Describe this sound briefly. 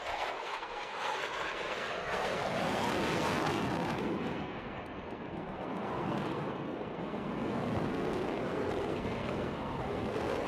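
F-14 Tomcat's twin jet engines roaring in a fast, close pass.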